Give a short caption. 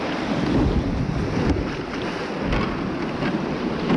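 Rushing whitewater of a river rapid heard from a kayak's cockpit, a steady loud wash of moving water.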